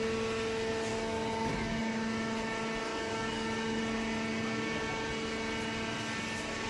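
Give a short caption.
Hydraulic power unit of a horizontal cardboard baler running.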